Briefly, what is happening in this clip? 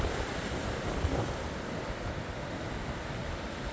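Rough sea surf washing and breaking against a rocky shore, with strong wind buffeting the microphone.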